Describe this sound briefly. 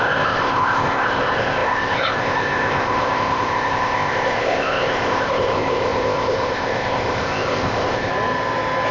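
Fire service aerial ladder platform running as its boom is raised: the truck's engine and hydraulics give a steady whine of several constant tones over an even engine noise.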